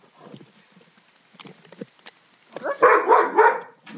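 A dog barking three times in quick succession near the end, after a few faint clicks and rustles.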